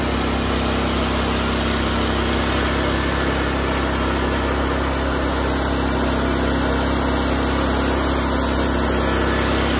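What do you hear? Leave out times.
Wood-Mizer LX150 portable band sawmill running steadily, its engine driving the band blade as the saw head moves along the log.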